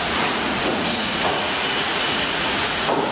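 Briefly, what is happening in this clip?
Ustunkarli tandem vertical log bandsaw and hydraulic log carriage running loud and steady as a log is fed through the saw.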